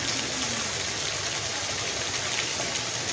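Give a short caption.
Steady rain falling on a gravel yard and puddle, with a thin stream of runoff pouring from above and splashing into the puddle.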